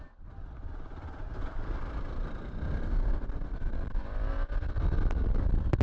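Hero Xpulse 200 4V motorcycle's single-cylinder engine running under way on a wet road, under a heavy low rumble of wind on the camera microphone. The engine revs up about three and a half seconds in, and a few sharp ticks come near the end.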